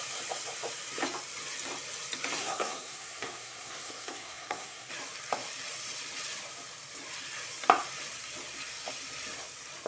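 Chopped vegetables sizzling in hot oil in a pressure cooker while being stirred, with the stirring spoon scraping and knocking against the pot every second or so. The sharpest knock comes about seven and a half seconds in.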